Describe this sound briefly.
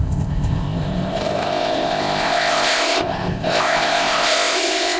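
1965 Ford Mustang's 289 V8 through full-length headers, an X-pipe and Black Widow Venom 250 mufflers, pulled hard through the gears of a four-speed manual.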